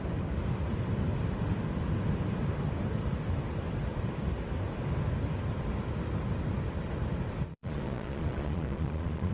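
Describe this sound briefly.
Large waterfall heard from its brink: a steady, deep rushing noise, strongest in the low rumble.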